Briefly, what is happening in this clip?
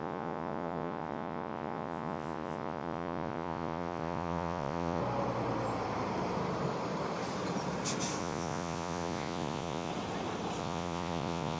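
Transit bus engine running as the bus moves through, over steady road traffic.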